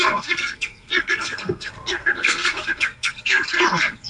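Rapid, repeated harsh squawking calls.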